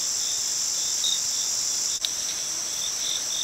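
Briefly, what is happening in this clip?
Night insect chorus: a steady high-pitched trill of crickets and other insects.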